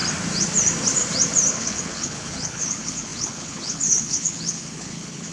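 Birds chirping: many short, high-pitched notes in quick runs, over a steady low background hum.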